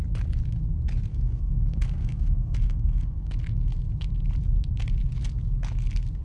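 A low, steady rumbling drone from the film's night-street soundtrack, with faint, irregular clicks and crackles scattered over it.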